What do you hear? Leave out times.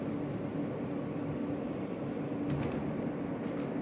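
New York City subway trains moving through a station: a steady noise of wheels and motors under a constant hum.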